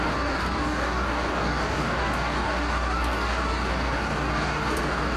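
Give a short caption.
A steady mechanical drone with a strong low hum, like an engine or machine running.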